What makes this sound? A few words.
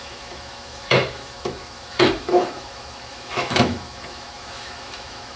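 hobby knife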